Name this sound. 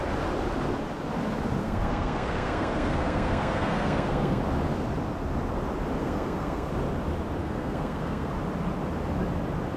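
rapids water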